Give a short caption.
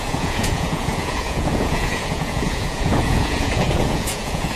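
Indian Railways passenger train's coaches running past at speed, a steady loud rush of wheels on rail with a couple of sharp clicks.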